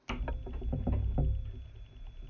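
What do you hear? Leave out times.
Hands pressing and snapping plastic LEGO bricks together on a model carriage over a tabletop: dull rubbing and knocking against the table mixed with many small sharp clicks.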